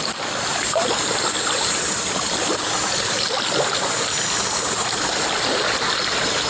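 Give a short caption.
Paddling a whitewater kayak: water splashing and trickling off the paddle blades and along the hull as it moves through calm water.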